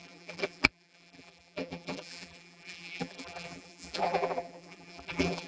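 Refrigerator door being opened and shut as a dessert is put inside. A sharp click comes about half a second in, then further knocks and thuds.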